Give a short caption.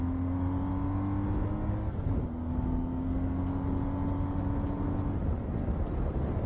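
BMW R1250GSA's boxer twin accelerating, its pitch rising.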